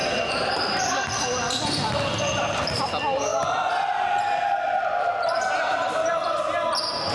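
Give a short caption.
Basketball bouncing on a hardwood gym floor during a game, mixed with players' voices, all echoing in a large indoor hall.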